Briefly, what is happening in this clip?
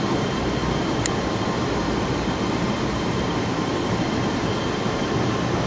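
BART train car running, heard from inside the car: a steady rumble and rail noise.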